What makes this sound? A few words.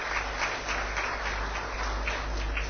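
applause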